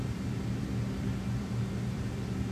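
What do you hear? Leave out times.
Johnford HT-60-2D CNC lathe running under power with a steady hum: a low drone made of several even tones that holds without change in pitch.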